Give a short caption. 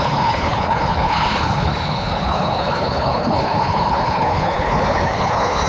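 HO-scale model train running on the layout: a steady whine of held tones over a rolling rumble.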